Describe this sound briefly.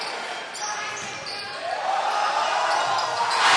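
Basketball game in a gym: a ball bouncing on the hardwood amid crowd voices echoing in the hall.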